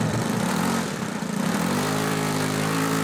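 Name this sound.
model aircraft engine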